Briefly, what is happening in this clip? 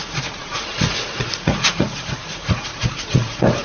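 Large kitchen knife cutting through rolls of buttered filo pastry on a parchment-lined baking tray.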